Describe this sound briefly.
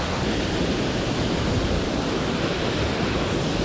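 A waterfall's steady rush of water falling into a pool.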